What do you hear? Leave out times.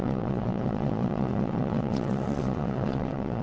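A motor vehicle running steadily under way: a constant low engine drone over road noise, with a few faint clicks.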